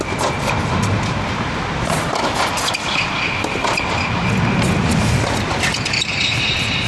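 Tennis ball struck back and forth by rackets and bouncing on a hard court during a rally, a series of sharp hits and bounces over a steady low rumble.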